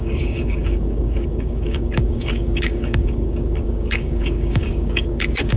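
Chewing and biting a thick brownie loaded with Oreos, chopped peanuts and peanut M&Ms, with a scatter of sharp little crunches and clicks.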